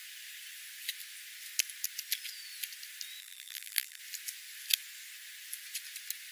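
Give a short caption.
Steller's jay and scrub jay pecking at birdseed on gravel: irregular sharp clicks and taps over a faint hiss.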